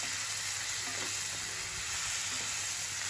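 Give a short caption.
Potatoes, green beans and tomato sizzling steadily in a nonstick kadhai while a spatula stirs them.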